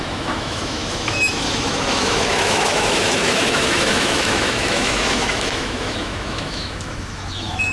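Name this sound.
reverse buzzer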